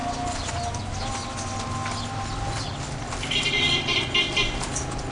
Horse Carriage Through Edfu Egypt
Horse carriage ride through streets of Edfu Egypt
carriage, coach, ambient, ride, temple, soundscape, Nile, city, streets, field-recording, crowd, ambience, traffic, equine, atmosphere, horses, clip, ambiance, hooves, Egypt, Arabic, general-noise, clop, urban, horse, buggy, street, Edfu, people, noise